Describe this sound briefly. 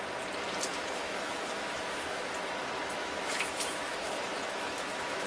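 Drinkwell pet fountain's stream of water pouring steadily into its bowl, with a faint steady hum. Now and then short splashes and clicks as a dog noses and laps at the falling water.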